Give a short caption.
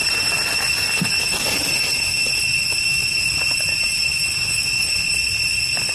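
Dry fallen leaves crackling and rustling as young monkeys wrestle and roll on them, over a steady high-pitched whine. A single sharp snap late on.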